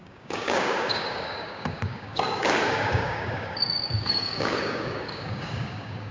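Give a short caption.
Squash rally: a squash ball struck by rackets and smacking off the court walls, about eight sharp hits echoing in the hall, with high shoe squeaks on the wooden floor.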